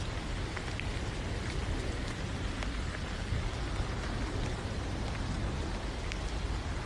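Steady rain falling: an even hiss of rain on a surface, with a few sharper ticks of single drops standing out, one about a second in and another late on.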